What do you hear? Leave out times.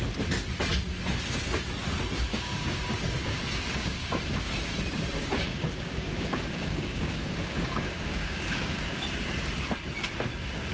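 Railway passenger coaches rolling along yard track, heard from a coach window: a steady rumble of wheels on rail with occasional clicks and knocks over joints and points.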